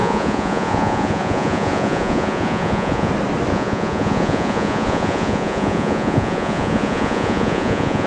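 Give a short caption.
Steady rushing of churning whitewater as an inflatable raft runs a river rapid, with wind buffeting the microphone.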